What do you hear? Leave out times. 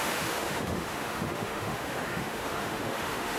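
Wind blowing on the microphone over the steady wash of sea surf.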